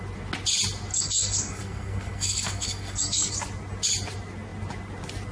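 High bird-like chirps in about five short bursts, roughly a second apart, each near a light tap, then they stop about four and a half seconds in.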